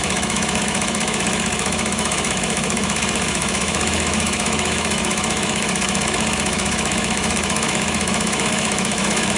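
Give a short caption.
Vintage Singer 47w70 darning machine running steadily, its needle stitching rows of darning thread back and forth over a hole in denim.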